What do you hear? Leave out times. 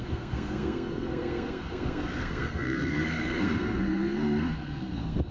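Motocross bike engine revving up and dropping back over and over as it is ridden around a dirt track.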